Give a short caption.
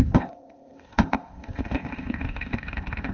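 Street traffic at a city junction heard through a bicycle camera's microphone.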